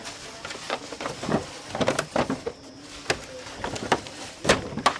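Irregular clicks and knocks, a few a second, of hands and small tools working on a motorbike's parts, with the loudest clatter about two seconds in and again near the end.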